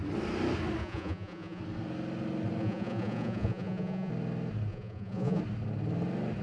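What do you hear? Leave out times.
1987 Jeep J10's carbureted AMC 360 V8 running just after a cold start, having sat unrun for years.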